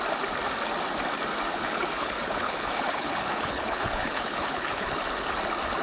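A small stream's water running steadily over rocks in a shallow riffle.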